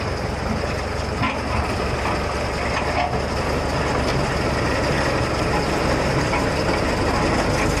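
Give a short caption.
Jessop road roller's diesel engine running steadily while the roller is driven.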